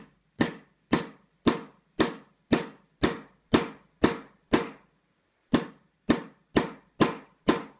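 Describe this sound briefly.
Hammer striking the back of a thin utility-knife blade set in the seam of a hard-plastic Master Lock 410 lockout padlock case, driving it in to split the case open.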